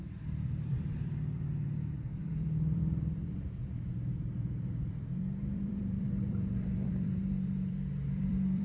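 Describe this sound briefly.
Dodge Challenger R/T's HEMI V8, heard from inside the cabin, pulling away from a stop. Its pitch rises and drops back at each gear change.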